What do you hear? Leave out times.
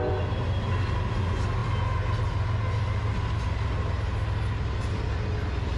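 Norfolk Southern diesel freight locomotives rumbling as they approach and pass a grade crossing.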